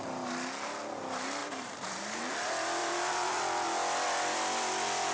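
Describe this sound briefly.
1984 Jeep J10 mud truck's engine revving up and down as it churns through deep mud.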